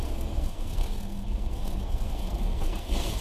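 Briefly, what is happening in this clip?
Volvo B9TL double-decker bus running along the road, a steady low rumble of engine and road noise heard from on board.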